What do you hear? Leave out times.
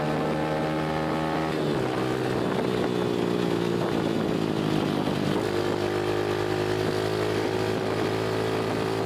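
Motorcycle engine heard from on board while riding, its pitch dropping and rising several times as the rider changes gear and eases on and off the throttle, over a steady rush of wind.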